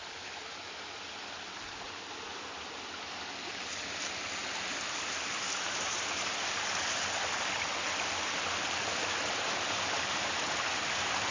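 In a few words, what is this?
waterfall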